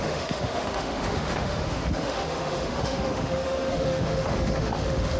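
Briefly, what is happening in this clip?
A vehicle on the move: a steady low rumble with a constant hum held through most of the stretch, scattered rattles and knocks, and wind buffeting the microphone.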